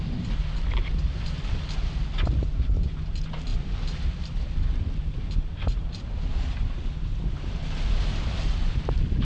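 Wind buffeting the microphone in a low, steady rumble over water rushing and splashing along the hull of a small sailboat under sail, with a few brief sharp splashes or knocks.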